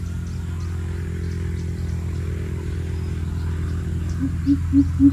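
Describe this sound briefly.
Greater coucal calling.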